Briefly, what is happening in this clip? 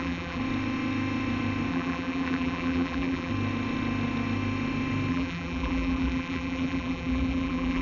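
Electric motors and propellers of an RC multicopter heard from its onboard camera: a loud, steady hum of several tones.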